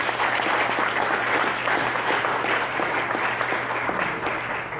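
Audience applauding: many hands clapping together, tapering off near the end.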